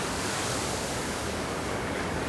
Rockaway Beach Gentle Waves
Recording along the rockaway beach coast. Gentle waves rocking against the stone partitions.
beach, Gentle, islet, ocean, rocks, sand, sea, seaside, wave, waves